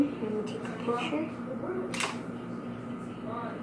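A single sharp click about halfway through, typical of a DSLR camera's shutter firing, against quiet voices.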